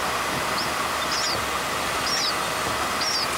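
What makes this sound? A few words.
bird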